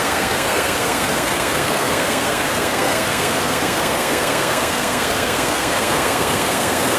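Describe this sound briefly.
Storm-swollen creek in flood, rushing loud and steady, with muddy water pouring out of a concrete culvert into the stream.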